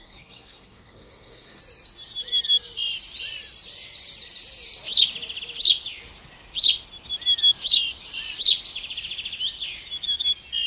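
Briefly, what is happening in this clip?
Recorded birdsong of high sharp chirps and buzzy trills.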